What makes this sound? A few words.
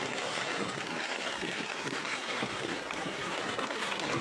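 rain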